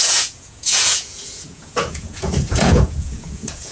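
Two short hisses from an aerosol spray can in the first second, then a dull knock about three seconds in as the fuel rail and injectors are pressed into place.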